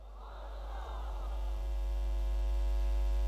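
Electrical mains hum with a buzz of many evenly spaced overtones from a public-address system, swelling steadily louder during a pause in speech.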